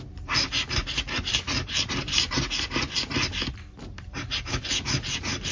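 A coin scraping the silver coating off a scratch-off lottery ticket in quick back-and-forth strokes, pausing briefly near the start and again about three and a half seconds in.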